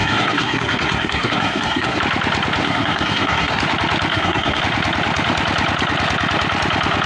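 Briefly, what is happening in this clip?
Kubota RD65 single-cylinder diesel on a Quick Capung Metal hand tractor, running steadily with a rapid even chug while its rotary tiller works flooded paddy mud.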